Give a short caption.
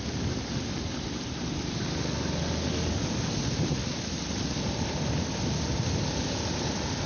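Motorbike running steadily through shallow floodwater, its tyres swishing and spraying water, with a low engine hum under the noise of the water and wind on the microphone.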